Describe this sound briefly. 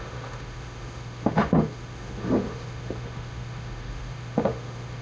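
Light knocks and clicks of small items being handled and set down in an open cardboard box, a glass hot sauce bottle among them. There are about five separate knocks.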